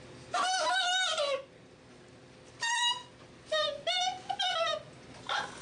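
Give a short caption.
Squawking, honking calls blown or voiced through cupped hands at the mouth, each short with a bending pitch, coming in several clusters with quieter gaps between them.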